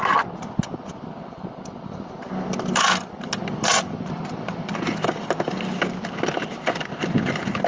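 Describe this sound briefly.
Scattered metallic clinks, taps and knocks of hand tools and loose parts being handled while working on a truck's front bumper.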